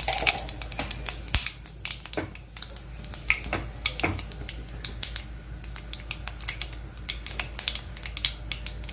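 Mustard seeds spluttering in hot sesame oil in a kadai with urad dal and fennel seeds: irregular sharp pops and crackles, scattered unevenly, over a faint frying hiss.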